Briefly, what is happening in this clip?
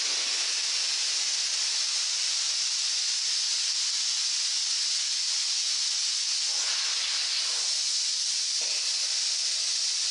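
Compressed air hissing steadily from a pneumatic ball-vulcanizing press.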